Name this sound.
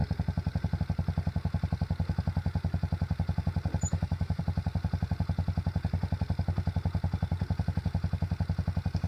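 motorcycle engine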